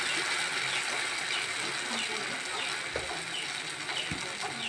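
Malpua batter frying in hot oil in a pan, sizzling with a steady hiss and small crackles.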